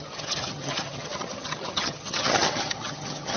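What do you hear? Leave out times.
Thin plastic carry bag rustling and crinkling in irregular bursts as it is handled, with a few sharp clicks later on.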